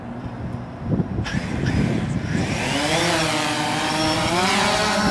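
DJI Phantom 3 quadcopter's motors and propellers spooling up from idle to takeoff thrust about one and a half seconds in: a rising whine with propeller buzz, then a steady pitched whine as it lifts off to hover.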